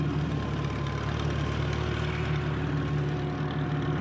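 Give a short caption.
1940 Allis-Chalmers B tractor's engine running steadily and loudly as the tractor drives across the grass.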